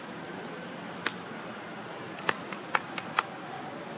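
A few short sharp clicks over a steady background hiss: one on its own, then five in quick succession about two and a half to three and a half seconds in.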